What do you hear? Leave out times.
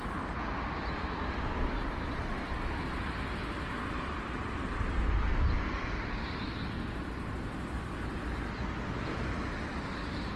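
Jet engines of a four-engined Airbus A340 airliner taxiing, a steady rushing drone with a low rumble of wind on the microphone.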